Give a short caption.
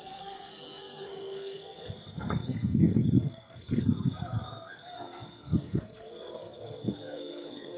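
Roosters crowing, a series of calls.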